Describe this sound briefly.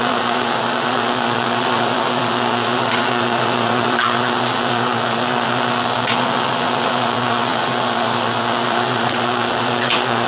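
LG countertop microwave oven running a cooking cycle, giving a steady low hum.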